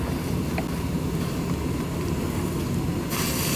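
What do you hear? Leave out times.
Fire hose spraying a jet of water onto smouldering, burnt debris, over a steady low engine rumble.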